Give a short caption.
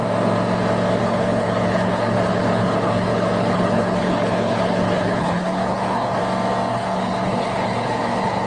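Engine and propeller of a TL Ultralight Sting light aircraft droning steadily in cruise flight, heard from inside the cockpit.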